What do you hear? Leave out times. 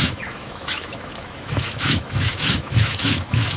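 Stone roller grinding dried red chillies into a wet paste on a flat grinding stone, in rhythmic back-and-forth strokes of stone scraping on stone.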